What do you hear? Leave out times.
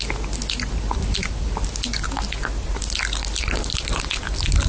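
Rapid, irregular clicking of typing on a phone's on-screen keyboard, over a steady low hum.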